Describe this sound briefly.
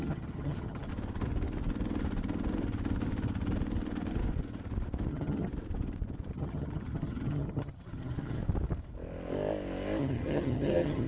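Dual-sport motorcycle engine pulling at low speed up a rocky trail, a steady rumble under load.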